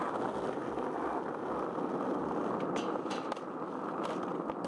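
Skateboard wheels rolling steadily on asphalt, with a few sharp clacks in the second half.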